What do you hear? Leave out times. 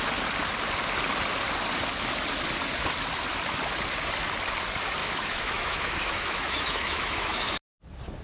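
A small hill stream cascading over rocks, a steady rushing of water.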